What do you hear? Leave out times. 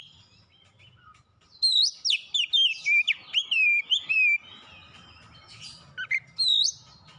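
Oriental magpie-robin singing.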